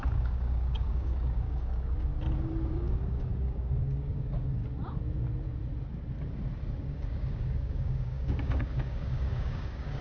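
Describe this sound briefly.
City street traffic: a steady low rumble with car engines running nearby.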